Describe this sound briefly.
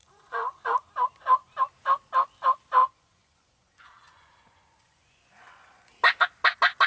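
Wild turkey calling.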